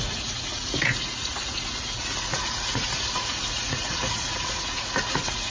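Steady sizzling of chopped onion and garlic frying in butter and olive oil in a stainless steel pot, with fish frying in the pan beside it. A knock comes at the start, and a spoon clicks against the pot about a second in and again near the end.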